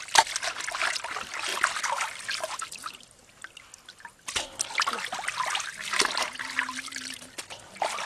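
Water sloshing, splashing and trickling in a steel basin as raw beef and tripe are rubbed clean by hand and lifted out, streaming and dripping back into the water, with a short lull near the middle.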